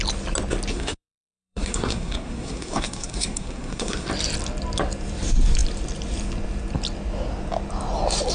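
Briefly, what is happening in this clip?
Close-miked eating sounds: spicy Korean instant noodles being slurped and chewed, with a continual run of wet mouth sounds and a few sharper clicks.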